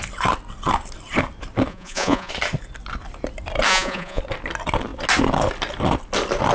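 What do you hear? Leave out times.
Clear ice cubes being bitten and chewed: a constant run of sharp cracks and crunches, with several much louder bites scattered through.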